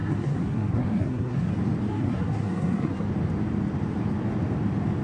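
Steady cabin noise of a jet airliner on approach: engine and rushing-air rumble heard from inside the passenger cabin, heaviest in the low range, with no breaks or distinct events.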